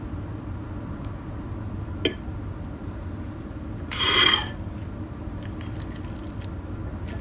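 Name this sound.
fork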